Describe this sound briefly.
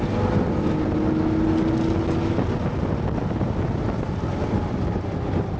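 Car engine heard from inside the cabin during hard track driving, its pitch rising again and again as it accelerates and falling back between pulls, over steady road and wind noise.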